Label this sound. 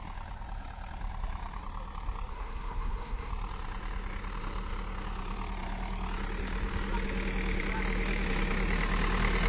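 backhoe loader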